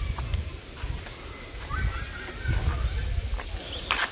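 Insects chirring: a steady, continuous high-pitched drone, with irregular low rumbling underneath and a sharp click about four seconds in.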